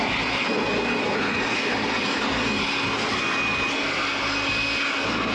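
Handheld electric blower switching on and running steadily at full power: a loud rush of air with a constant high whine and a lower hum underneath.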